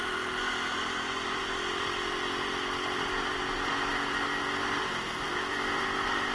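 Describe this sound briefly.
Romet Ogar Caffe 125's 125 cc single-cylinder engine running under way, heard under a steady rush of wind and wet road noise.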